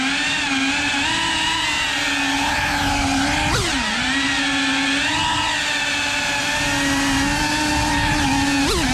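Small 3.5-inch cinewhoop FPV quadcopter's brushless motors and propellers whining steadily, heard from on board. The pitch drops sharply and climbs back about three and a half seconds in and twice more near the end as the throttle is chopped and punched.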